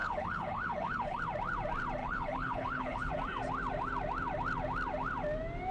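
Emergency-vehicle siren in fast yelp mode, sweeping up and down about four times a second. About five seconds in it switches to a slow rising wail.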